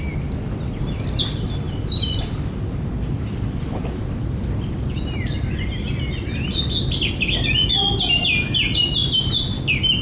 Saint-Pierre-de-Curtille, France - Rivage
Sur le rivage de la côte sauvage du lac du Bourget, fauvette, rouge-gorge, bateaux, bruits de circulation sur la rive Est, trains....